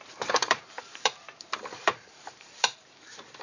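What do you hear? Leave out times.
Pipe wrench working a seized transom clamp screw out of a Johnson 25 hp outboard's clamp bracket.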